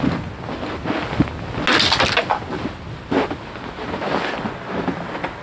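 A hammer with a pykrete (frozen water and newspaper) handle smashing a ball of ice on a concrete ledge: one sharp crack about two seconds in, with a brief crackle of breaking ice right after and a smaller knock about a second later.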